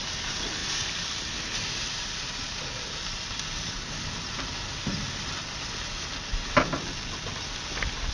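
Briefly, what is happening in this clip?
Steaks sizzling on a grill, a steady crackling hiss, with a few sharp clicks of a metal fork against the grate and pan.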